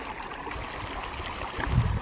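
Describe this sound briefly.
Steady outdoor rushing hiss with irregular gusts of wind buffeting the microphone.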